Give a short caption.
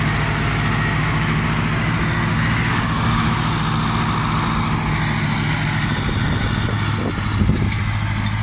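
Fortschritt ZT tractor's diesel engine working steadily under load as it pulls a stubble cultivator.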